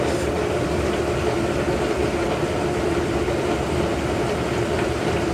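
Steady mechanical hum of a running motor.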